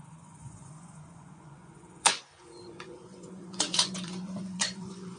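Reximex Throne Gen-2 .177 PCP air rifle firing a single shot, a sharp crack about two seconds in, followed a second and a half later by a few quieter sharp clicks.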